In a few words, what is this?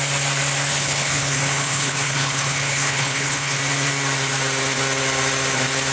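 angle grinder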